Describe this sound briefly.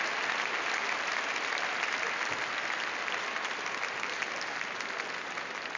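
Large arena crowd applauding, a dense steady clapping that slowly dies down.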